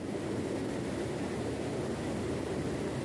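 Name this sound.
waterfall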